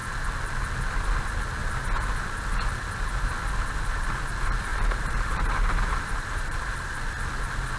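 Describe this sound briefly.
A car driving slowly on an unpaved gravel road, heard from inside the cabin: a steady low rumble of tyres and engine with a constant hiss above it.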